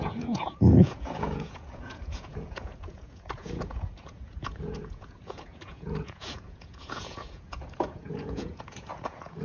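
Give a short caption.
A dog eating rice from a plastic bowl: irregular chewing, smacking and clicks of teeth against the bowl.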